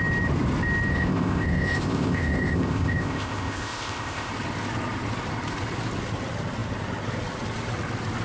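John Deere wheel loader's diesel engine running with its reversing alarm beeping about every three-quarters of a second. About three seconds in, the beeping stops and the engine sound drops suddenly to a quieter steady rumble.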